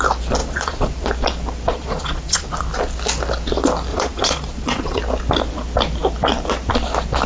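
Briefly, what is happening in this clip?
Close-miked eating: biting into and chewing a soft doughnut filled with chocolate cream and fresh strawberries. Many short, sharp mouth clicks run through the chewing.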